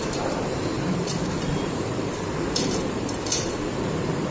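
A few sharp clicks and light taps as a handle is fitted against the metal bracket of a non-stick dosa tawa, over a steady low hiss.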